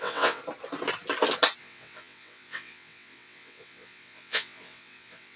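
Handling noise from things being moved about on a tabletop: a quick cluster of rustles and clicks for under two seconds, then a few single sharp clicks, the loudest about two-thirds of the way in.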